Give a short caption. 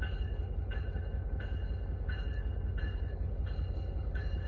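EMD GP38 diesel locomotive's 16-cylinder two-stroke engine running with a steady heavy rumble.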